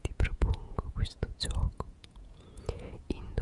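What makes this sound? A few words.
whispering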